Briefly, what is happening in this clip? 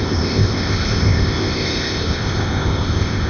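Norfolk Southern freight train moving away down the track: a steady low rumble that slowly fades.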